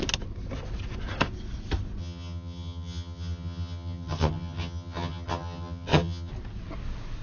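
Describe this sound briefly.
Honda Capa's cabin fittings clicking and knocking as they are handled, the sun visor and the heater-control knobs among them, over the steady idle of its 1.5-litre engine.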